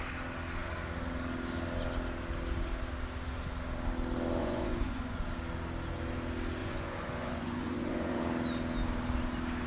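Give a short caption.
A distant engine running steadily, its hum swelling a little a few times, over low wind rumble on the microphone. A couple of faint bird chirps.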